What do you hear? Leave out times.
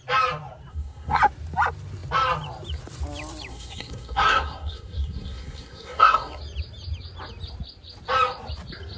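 Ducklings peeping in rapid runs of high cheeps, mixed with many short, lower clucking calls.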